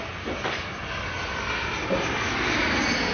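Jet airliner engine noise growing louder, a steady roar with a faint high whine on top.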